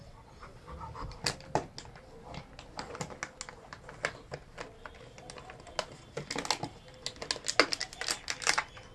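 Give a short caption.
A Labrador retriever and a Doberman puppy play-mouthing each other.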